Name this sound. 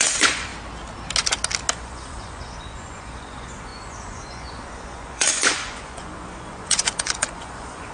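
air rifle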